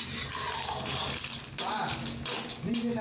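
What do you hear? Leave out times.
Metal ladle scraping and clinking against a wok while stirring sea snails (siput sedut) in a thick soy-sauce gravy, a run of short irregular clicks and scrapes.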